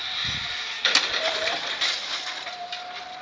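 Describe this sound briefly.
Railway level crossing closing.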